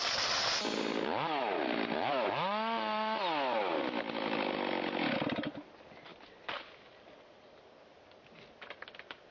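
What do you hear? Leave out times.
Chainsaws cutting into large tree trunks. The first runs flat out in the cut.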